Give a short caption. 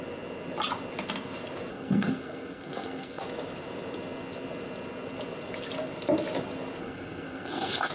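Metal measuring spoon mixing rice and diced mochi in a stainless steel bowl.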